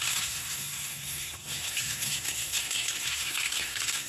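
Aerosol spray paint cans rattling and clicking as they are handled and shaken, over a faint spray hiss.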